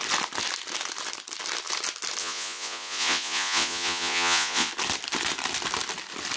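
Clear plastic packaging around a diamond painting kit's bundled drill bags crinkling and crackling as it is handled, in irregular crackles, loudest near the end.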